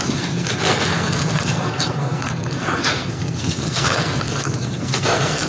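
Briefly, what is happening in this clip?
Hands crushing and crumbling clumps of gritty red dirt, with crumbs falling into muddy water in a metal basin: irregular gritty crackles.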